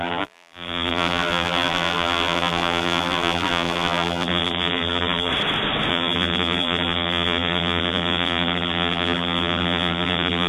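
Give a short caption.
Cryogenic pulverizer plant running: a loud, steady mechanical rush with several steady hum tones that come and go at the cuts.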